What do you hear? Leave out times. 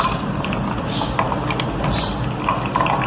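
Pit bull puppy eating kibble from a metal bowl, with irregular small crunches, clicks and scrapes as it chews and its muzzle and teeth knock the food against the bowl.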